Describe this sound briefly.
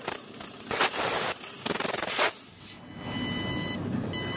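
Fiber laser cutting machine working thin steel sheet: hissing spurts of assist gas as the head pierces and cuts, between them the high whine of the axis drives as the head moves to the next cut.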